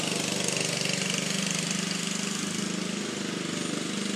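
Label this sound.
lawn mower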